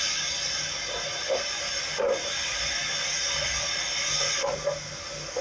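Steady hiss with a few sharp metallic clunks, one or two seconds apart, as a rack-railway point shifts its rack and running rails in a single movement. The hiss eases slightly after the second clunk.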